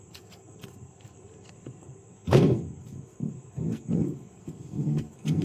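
Wire stripper scoring the rubber jacket of a power cord: faint clicks at first. About two and a half seconds in comes a louder sudden sound, then a series of irregular rubbing and creaking sounds as the cord is worked between the fingers.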